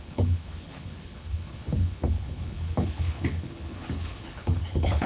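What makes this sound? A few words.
table handling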